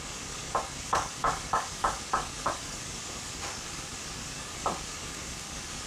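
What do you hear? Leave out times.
Kitchen knife slicing mushrooms on a wooden chopping board: short sharp knocks of the blade striking the board.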